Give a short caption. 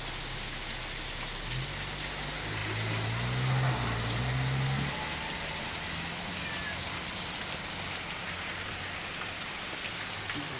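Heavy rain falling steadily.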